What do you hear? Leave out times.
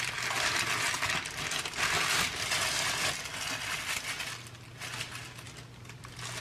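White wrapping paper crinkling and rustling as thawed ground-meat patties are unwrapped and handled with disposable plastic-gloved hands.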